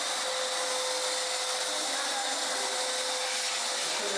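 Small electric balloon pump running steadily, blowing air into balloons: an even rush of air with a steady motor whine.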